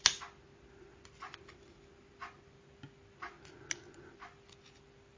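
Small metallic clicks and ticks of steel tweezers working pin springs out of a euro lock cylinder one at a time: two sharp clicks just after the start, then scattered faint ticks with a sharper one about three and a half seconds in. A faint steady hum runs underneath.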